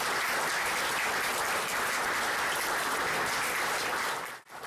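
Audience applauding steadily; the clapping breaks off for a moment near the end.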